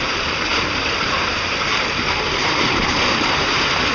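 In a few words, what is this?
water slide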